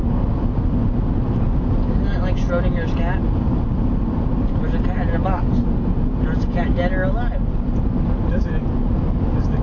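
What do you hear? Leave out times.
Steady road and engine noise inside a moving car's cabin at highway speed: a constant low drone with a steady hum. Faint voices come and go at intervals over it.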